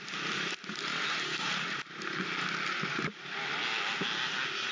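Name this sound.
dirt bike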